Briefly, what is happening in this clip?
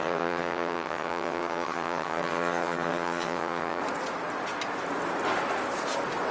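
Water showering steadily from a watering can's rose onto soil and leaves, with a few light ticks.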